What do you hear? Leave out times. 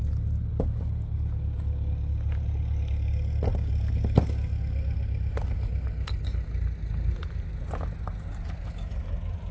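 An engine running steadily at low revs, with scattered sharp clicks and knocks over it.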